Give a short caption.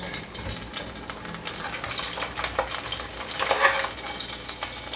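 Fish frying in hot oil in a wok, sizzling and crackling, with a spatula stirring and scraping in the pan.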